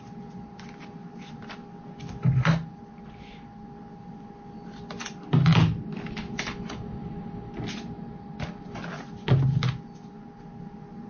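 A Coroplast (corrugated plastic) winglet being handled while packing tape is pressed over its flutes: scattered light clicks and crackles, with three louder knocks a few seconds apart.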